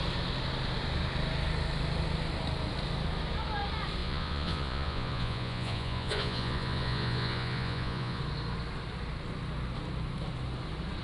Minsheng Rd., Hsiao Liouciou Island - Walking in the Street
Walking on the road, Traffic Sound, Various shops
1 November 2014, 17:50